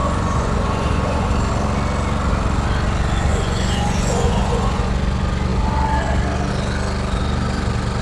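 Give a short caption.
Sumac Fireman 2.8 kVA generator's small single-cylinder petrol engine running steadily under its own power. It is very noisy, the noise a client complained of along with heavy fuel use.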